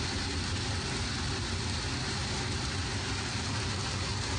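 Onions and garlic sizzling steadily as they sauté in an Instant Pot, over a constant low hum.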